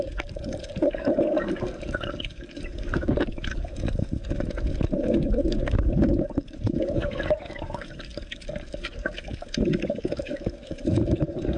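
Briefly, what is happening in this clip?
Muffled underwater rushing and bubbling picked up by a submerged camera, swelling and fading unevenly, with scattered short clicks and knocks.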